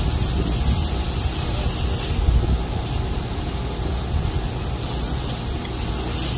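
Summer cicada chorus: a loud, steady high-pitched buzz that holds without a break, over a low rumble of wind on the microphone.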